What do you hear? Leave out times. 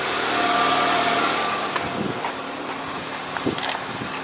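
2001 Acura EL's 1.7-litre D17 four-cylinder engine idling steadily, heard from outside the car.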